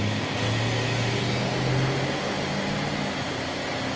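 Steady hiss with a faint low hum that drifts slightly upward in pitch.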